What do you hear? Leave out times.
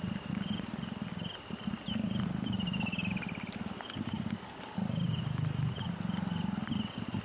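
Leopards growling, a courting pair.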